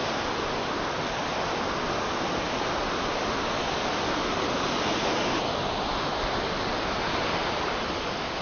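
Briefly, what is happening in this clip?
Small sea waves breaking and washing up on a sandy shore, a steady surf wash.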